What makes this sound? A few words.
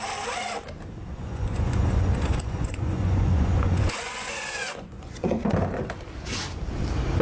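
mallet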